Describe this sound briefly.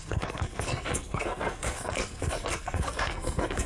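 Close-miked chewing of a crunchy, breaded deep-fried miso kushikatsu skewer: many rapid, irregular crunches.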